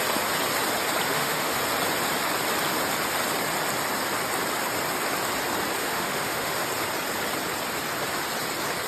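Mountain creek rushing over rocks and through small rapids: a steady, full rush of water, easing slightly, that cuts off suddenly near the end.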